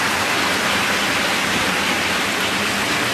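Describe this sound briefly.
Hattons Originals Class 66 OO gauge model locomotive running along its track: a steady rushing of metal wheels on rail and its five-pole motor.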